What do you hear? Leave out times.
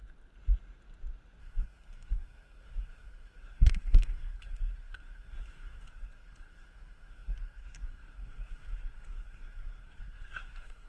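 Bicycle jolting over a rough, rocky woodland path: irregular low bumps and rattles as the wheels go over roots and stones, with several sharp knocks.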